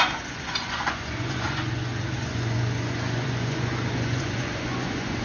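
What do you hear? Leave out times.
Metal parts clinking and knocking as they are handled, over a low steady hum.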